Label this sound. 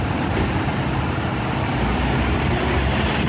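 truck engine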